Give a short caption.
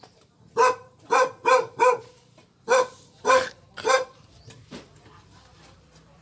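A dog barking.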